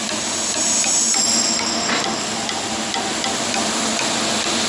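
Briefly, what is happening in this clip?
Pulsed TIG welding arc on 316L stainless steel pipe with filler rod.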